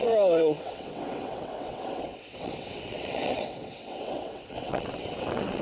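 A short voice call at the very start, falling in pitch, then the steady rush of a snowboard sliding down a groomed slope, with wind on a helmet camera's microphone.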